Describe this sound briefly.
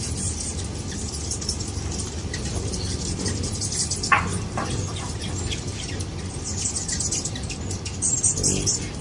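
Many hummingbirds around a row of feeders: a steady low hum of wings.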